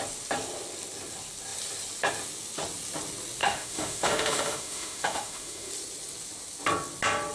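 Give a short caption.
Wooden spoon stirring and scraping crumbled sausage in a nonstick skillet, cooking the flour into the meat, with a steady sizzle of frying underneath. Scattered sharp knocks of the spoon against the pan, some ringing briefly.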